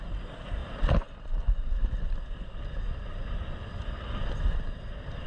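Mountain bike rolling fast down a dirt trail: steady wind rumble on the bike-mounted camera's microphone with tyre noise, and one sharp knock from a bump just under a second in.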